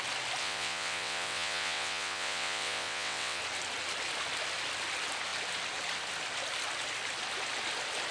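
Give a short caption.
Shallow creek running over a rocky bed, a steady rush of water breaking through small riffles.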